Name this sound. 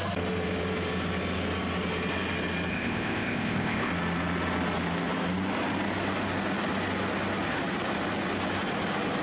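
engine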